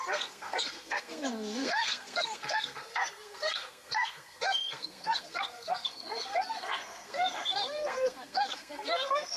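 Harnessed Siberian huskies barking and yelping in a dense, rapid clamour, several short calls a second, the eager noise of sled dogs keyed up to run.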